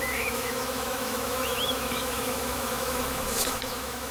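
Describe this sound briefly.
A swarm of honeybees clustered on the ground, many wings together making a steady low hum.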